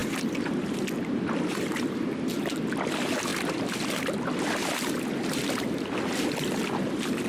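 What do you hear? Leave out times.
Footsteps splashing and squelching through shallow water on a wet reef flat, a quick irregular patter of small splashes and clicks over the steady wash of distant surf.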